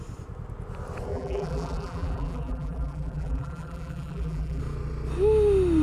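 Honda Grom 125's single-cylinder four-stroke engine pulling away and accelerating, with wind on the microphone, after a truck rushes past about one and a half seconds in. Near the end the engine note drops sharply as the revs fall at a gear change.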